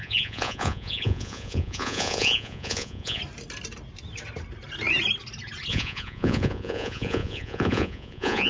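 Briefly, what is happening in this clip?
Budgerigars chirping in an aviary, over a run of irregular scraping, scratching and knocking sounds from the aviary being cleaned.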